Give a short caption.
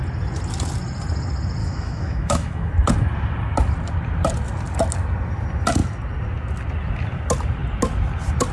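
Axe chopping small branches off cherry logs.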